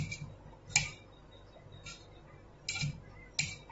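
A knife blade scraping and tapping on a marble rolling board as cut layers of ghee-coated dough are lifted and folded together. There are four short, faint strokes, the second the sharpest.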